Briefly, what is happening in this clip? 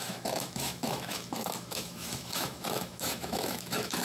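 Scissors snipping through plastic wrap and packing tape on a cardboard shipping box, with the plastic crinkling and tearing.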